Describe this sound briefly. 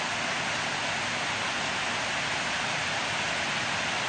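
Heavy rain falling steadily, an even hiss of a downpour.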